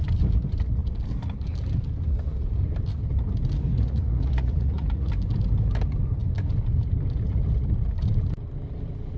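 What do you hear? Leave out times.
A car driving off-road on a sandy desert track, heard from inside the cabin: a steady low rumble of engine and tyres, with scattered sharp knocks and rattles as it goes over bumps.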